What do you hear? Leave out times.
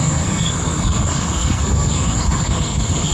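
Wind buffeting the microphone outdoors: an uneven low rumble throughout. Over it run a faint steady high-pitched whine and scattered small chirps.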